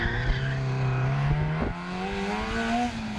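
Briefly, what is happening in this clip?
Rally car engine at full throttle as the car drives up the stage.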